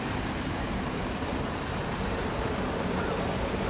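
Steady engine and road rumble heard from inside a bus, with traffic noise outside.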